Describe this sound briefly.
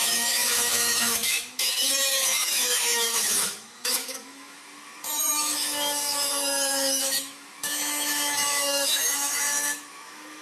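Black+Decker RT18KA rotary tool with a small cutting disc cutting into a tin can: a steady motor whine under a loud, harsh hiss of the disc grinding the metal, broken off briefly a few times as the disc comes out of the cut.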